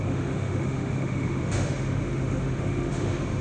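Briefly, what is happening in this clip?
Steady machine hum with a thin high whine.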